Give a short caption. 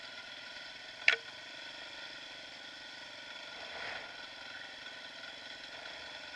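Dirt bike engine running steadily at a fairly even speed while riding rocky singletrack, with a few short sharp knocks over the ride.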